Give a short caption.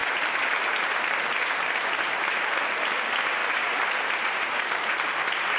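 Concert audience applauding steadily, a dense, even clapping that holds one level throughout.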